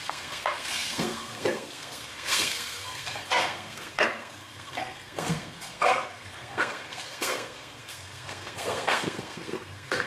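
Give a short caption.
Sauce sizzling in a hot nonstick frying pan just after water is added.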